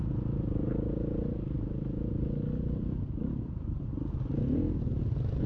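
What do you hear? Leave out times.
KTM EXC enduro motorcycle engine, heard close up from the bike itself, revving up and down continuously while being ridden over a rough forest trail.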